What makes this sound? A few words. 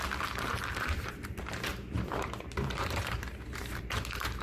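plastic bag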